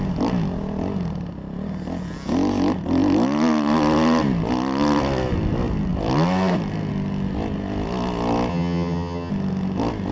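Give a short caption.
Kawasaki KX 250F four-stroke single-cylinder motocross engine running hard, heard close up from the bike. Its pitch climbs and drops again and again as the throttle opens and closes and the gears change.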